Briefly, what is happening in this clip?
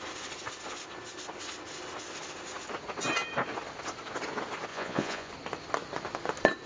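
Stick (arc) welding on sheet steel.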